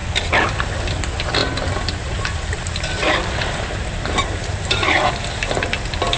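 Wonton-skin chips deep-frying in a wok of oil, a steady sizzle with small crackles, while a metal spatula stirs and turns them over once they float, scraping the wok now and then.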